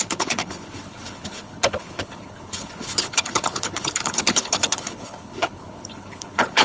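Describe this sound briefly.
Wire whisk stirring a thick cream-and-quark mixture in a stainless steel bowl, its wires clicking rapidly against the bowl in two spells.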